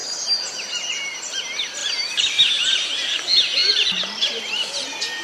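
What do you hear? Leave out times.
Outdoor natural ambience of many birds chirping and calling in quick, overlapping phrases.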